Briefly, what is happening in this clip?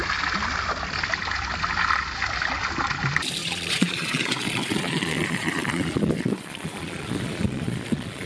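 Water from a fountain spout pouring and splashing into a stone trough, with a hand swishing through the water.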